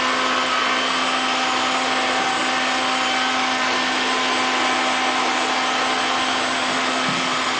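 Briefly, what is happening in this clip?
Liectroux LL-305 robot vacuum cleaner running: a steady, unchanging whir with a constant low hum beneath it.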